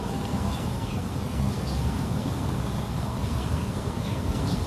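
Birds chirping faintly in short, scattered calls over a steady low background rumble.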